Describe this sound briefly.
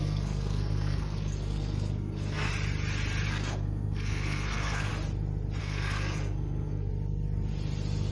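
Carpet pre-spray wand hissing as it mists cleaning solution onto the carpet, in long bursts broken by short pauses where the trigger is let go. A steady low machine hum runs underneath.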